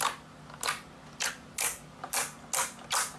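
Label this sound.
slime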